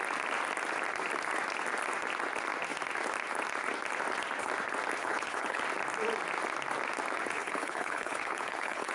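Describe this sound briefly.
Audience applauding: dense, steady clapping that keeps up without a break.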